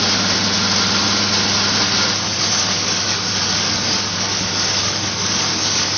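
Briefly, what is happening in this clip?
Rice noodle (kuey teow) machine running steadily, its electric drive giving a constant low hum with a hiss over it.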